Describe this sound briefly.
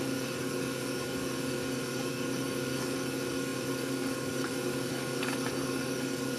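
Steady low mains hum from the switched-on power supply and single-6JZ6 tube amplifier, warming up and not yet keyed.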